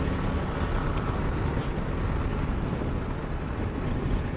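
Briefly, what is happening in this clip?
TVS Apache RR 310's single-cylinder engine running steadily at cruising speed on the highway, mixed with wind and road noise.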